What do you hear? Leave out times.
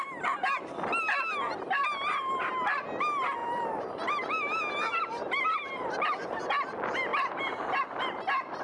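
Several dogs, small terrier-type dogs and a larger tan dog, howling together: many overlapping, wavering howls that rise and fall in pitch and keep on almost without a break.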